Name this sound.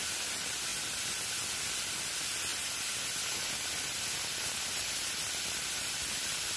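angle grinder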